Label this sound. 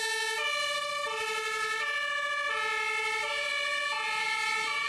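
siren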